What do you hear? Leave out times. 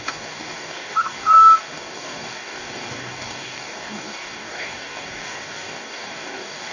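Caged parrots calling.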